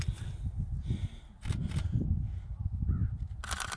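Low rumble of wind on the microphone. Near the end comes a short burst of rapid sharp clicks from a camera shutter firing a quick series of frames.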